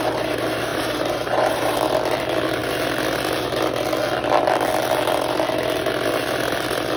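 Small battery-powered bug toy buzzing and rattling as it skitters around inside a washbasin, a steady mechanical buzz ringing off the basin's walls.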